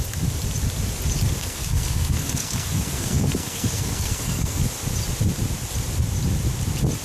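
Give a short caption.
Wind buffeting the microphone in a low, uneven rumble, with leaves rustling.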